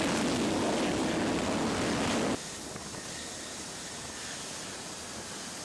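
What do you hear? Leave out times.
F-35 Lightning II fighter jets' F135 turbofan engines on a carrier flight deck.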